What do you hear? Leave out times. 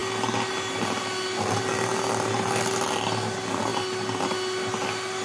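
Electric hand mixer running steadily, its beaters creaming butter and sugar in a glass bowl.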